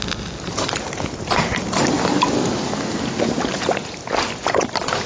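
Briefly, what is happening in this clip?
Men drinking from sports shaker bottles and through a straw.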